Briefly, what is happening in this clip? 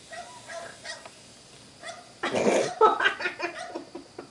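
A small dog barking and yipping again and again in short calls.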